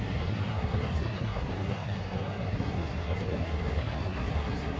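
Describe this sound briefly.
Florida East Coast Railway freight train's cars (autoracks, double-stack containers and trailers) rolling across a steel girder bridge: a steady low rumble of wheels on rail.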